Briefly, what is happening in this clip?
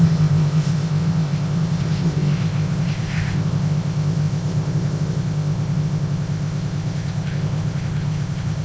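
Steady low electrical hum, with a few faint, soft, scattered taps of a paintbrush dabbing on watercolour paper.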